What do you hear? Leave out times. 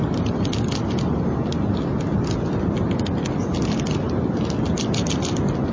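Steady rush of ocean surf breaking on the beach.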